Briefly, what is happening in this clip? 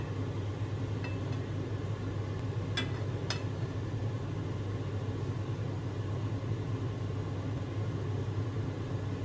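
A steady low hum throughout, with a few short clinks of a serving spoon against the plate and wok.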